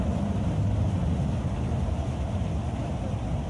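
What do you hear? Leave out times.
Wind buffeting the microphone: a steady, unbroken rumbling noise.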